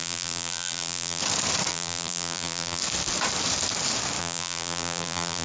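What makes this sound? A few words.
frying food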